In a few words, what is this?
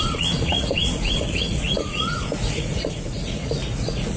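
bird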